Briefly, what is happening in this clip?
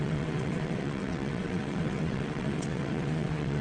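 Cabin noise inside an All Nippon Airways Boeing 787-8 taxiing after landing: a steady low rumble and hiss with two faint steady tones.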